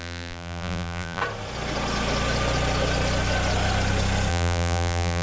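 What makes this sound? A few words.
car engine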